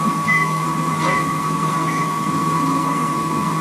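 Steady electrical hum and thin high whine of a running kitchen appliance, with faint short beeps about every 0.8 s that stop about halfway, and a single click about a second in.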